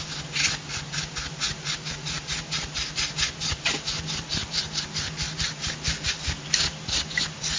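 Makeup brush scratching at pressed eyeshadow in its palette and sweeping the crumbled powder over a clear tray: a steady run of quick scratchy strokes, about four a second.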